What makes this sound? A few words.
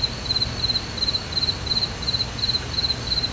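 cricket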